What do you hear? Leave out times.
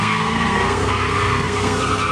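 SN95 Ford Mustang drift car heard from inside the cabin, its engine revving up and down repeatedly while the tires squeal through a drift.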